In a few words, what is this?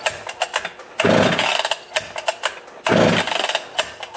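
chainsaw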